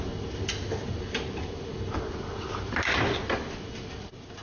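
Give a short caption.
Kitchen handling sounds: scattered sharp clinks and knocks of a metal oven rack and oven door being handled.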